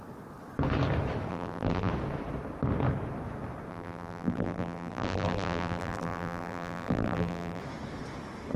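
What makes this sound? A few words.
fireworks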